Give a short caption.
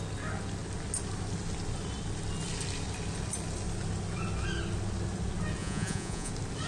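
Chhena patties deep-frying in hot oil in a kadhai on a low flame: a steady sizzle with scattered small pops and crackles.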